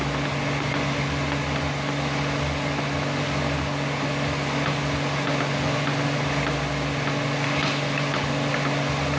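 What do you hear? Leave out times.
Hand-turned T-handle reamer scraping in an aluminium valve body bore, reaming out a worn accumulator bore of a GM 6T70 transmission valve body. It is faint under a steady hum.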